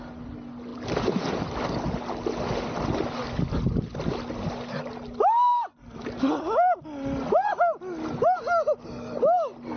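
Water splashing as a man plunges into one-degree seawater, followed by a string of short, high-pitched yelps from the cold, each rising and falling in pitch.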